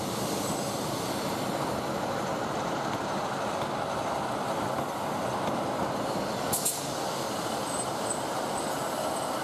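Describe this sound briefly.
ScotRail Class 156 diesel multiple unit running in past the platform, a steady rumble of underfloor diesel engines and wheels on rail, with a few short high-pitched wheel squeals on the curved track.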